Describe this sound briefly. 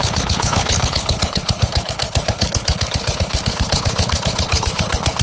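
Single-cylinder horizontal diesel engine running steadily at an even speed, with a rapid, regular knock from each firing stroke; it is belt-driving an air compressor pump and a water pump.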